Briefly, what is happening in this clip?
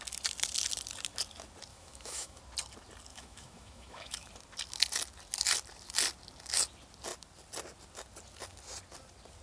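A person chewing and biting into crunchy food close to the microphone while eating spicy stir-fried frogs with raw vegetables.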